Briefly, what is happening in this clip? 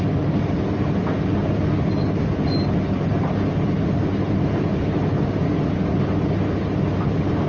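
Indesit IDC8T3 condenser tumble dryer running: a steady rumble and hum of the motor and turning drum.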